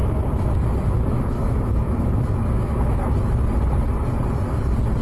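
Steady low rumble of a car on the move, with no impact or other distinct event standing out.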